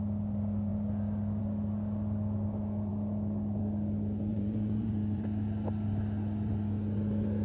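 Vehicle engine running steadily, a constant low hum with no change in pitch.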